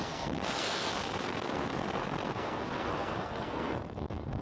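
Loud rush of wind on a skydiver's camera microphone as the jumper leaves the open cargo ramp of a turboprop transport plane and drops into freefall. The hiss gets brighter about half a second in and turns uneven and buffeting near the end.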